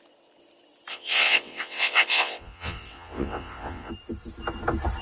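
A ratchet wrench clinks against the jack, then cranks it in a run of short clicks. About two and a half seconds in a low rumble comes in: the gears and motor of the Schwintek in-wall slideout being turned as the slide is forced outward.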